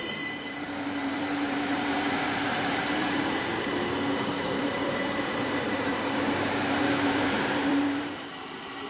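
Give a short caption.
ÖBB class 4124 Talent electric multiple unit passing close at speed.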